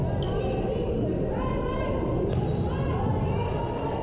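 Volleyball rally in an echoing gym: a ball struck with one sharp hit about two and a half seconds in, over steady crowd noise and voices shouting.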